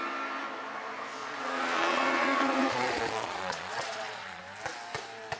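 A small hillclimb race car's engine running hard at high revs as it comes up and passes, its pitch dropping as it goes by. Three sharp pops follow near the end as the engine sound fades.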